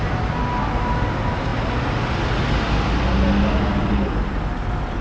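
Cars driving slowly past at close range: engines running at low speed with tyre noise on the pavement, as a hearse moves by and a classic Ford Mustang convertible draws near.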